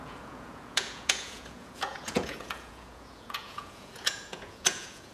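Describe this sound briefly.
Ratchet and torque wrench clicking in short irregular bursts as spark plugs are tightened to a 25 N·m setting.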